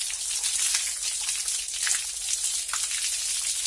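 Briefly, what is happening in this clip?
Water from a hose pouring over a person's head and body and splashing onto the floor.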